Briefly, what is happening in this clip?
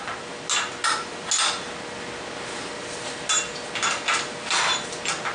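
A steel wrench clicking and clinking against the fuel pipe nuts and rocker gear on a Detroit Diesel 6V53's cylinder head, in irregular sharp metallic taps as the nuts are snugged by hand. A faint steady hum runs underneath.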